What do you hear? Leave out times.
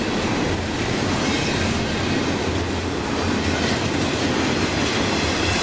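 Norfolk Southern freight train rolling past, a steady noise of railcars running on the track with no clear break or change.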